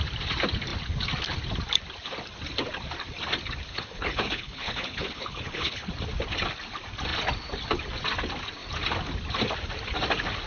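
Wind rumbling on the microphone, with water splashing and slapping irregularly against the hull of a small open sailing boat under way.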